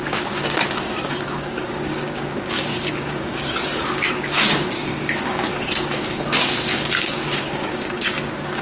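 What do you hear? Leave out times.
Close-up eating sounds: biting and chewing of pastrami sandwiches, with scattered small clicks and paper-wrapper rustles as the sandwiches are handled, over a faint steady hum.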